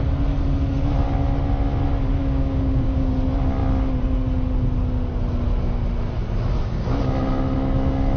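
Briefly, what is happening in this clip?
Yamaha single-cylinder motorcycle engine cruising at highway speed, a steady droning note with wind rumble on the microphone.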